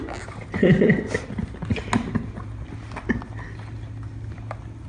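Board lids being handled on crimped aluminium foil takeout trays: scattered crinkling and sharp clicks, loudest in a cluster about a second in, then a few sparser clicks.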